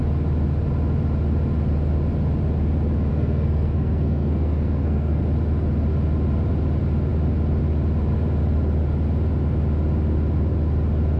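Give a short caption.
Single-engine light plane's engine and propeller droning steadily inside the cabin in flight, a low, even hum that does not change.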